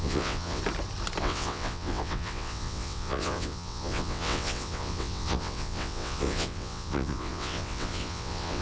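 TOMRA reverse vending machine taking in plastic bottles one after another: a steady low motor hum under irregular clicks, clunks and crinkling plastic as each bottle is pushed into the intake and carried off by the mechanism.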